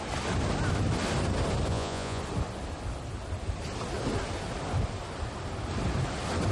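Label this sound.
ocean waves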